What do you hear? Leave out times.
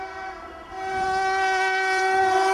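Electric locomotive's horn sounding in several blasts.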